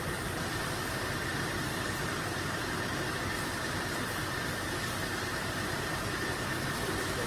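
A steady engine drone, even in level, with a faint high whine over it.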